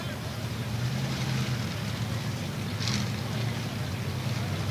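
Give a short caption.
Engines of a field of short-track stock cars running slowly behind the pace truck under caution: a low, steady drone that slowly grows louder.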